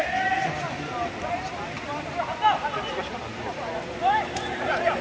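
Voices shouting across a football pitch: one long call near the start, then scattered shorter shouts, with no words clear.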